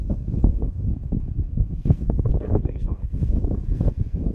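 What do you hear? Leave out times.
Wind buffeting the microphone, with a man's voice talking indistinctly under it.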